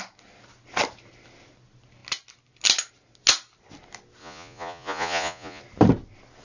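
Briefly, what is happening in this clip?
Several separate sharp clicks from a pistol being drawn from an inside-the-waistband holster and dry-fired, including the snap of the trigger releasing the striker, which shows the holster did not trip the trigger while holstering.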